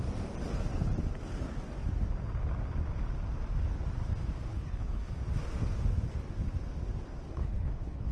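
Wind buffeting the microphone in a steady low rumble, with small waves washing onto a pebble beach, surging in about a second in and again past the middle.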